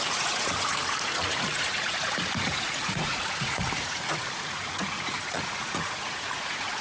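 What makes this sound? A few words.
footsteps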